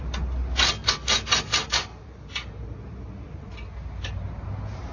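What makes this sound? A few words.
impact driver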